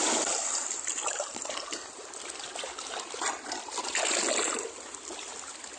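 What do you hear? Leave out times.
Small sea waves splashing and washing in.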